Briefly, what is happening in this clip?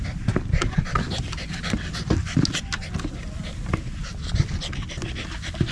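A Pembroke Welsh corgi panting fast and steadily as it trots at heel.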